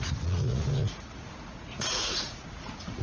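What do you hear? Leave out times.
A golden retriever and a Chihuahua–Shih Tzu mix play-fighting. Low, playful growls come in two stretches.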